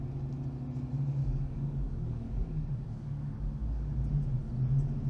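A motor vehicle's engine running with a steady low hum and rumble.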